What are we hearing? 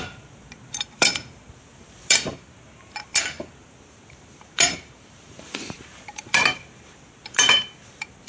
Sound effects > Objects / House appliances
wrench impacts
Hitting an object with a pipe wrench. Recorded with my phone.
clang, clank, impact, metal, metallic, pipe-wrench, tool, tools, wrench